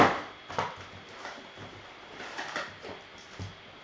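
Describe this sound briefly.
Foil-wrapped trading-card packs and their cardboard box being handled and set down on a tabletop: a string of light taps and crinkles.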